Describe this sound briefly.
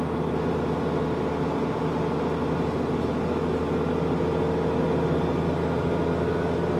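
Diesel engine and drivetrain of Stagecoach South West bus 18304 running under way, heard from a passenger seat inside the bus, a steady drone with a held whine.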